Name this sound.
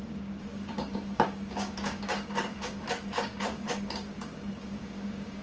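camera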